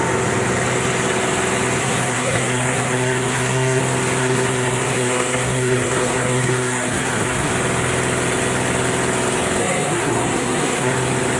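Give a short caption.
Aerobatic monoplane's piston engine and propeller heard from inside the cockpit, with heavy wind rush.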